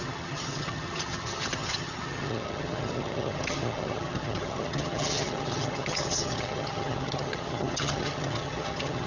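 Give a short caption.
Square metal meat tenderizer mallet pounding pork cutlets flat through plastic wrap on a cutting board.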